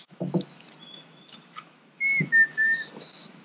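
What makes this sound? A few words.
cricket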